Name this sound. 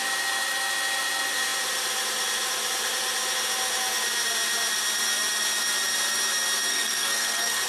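lathe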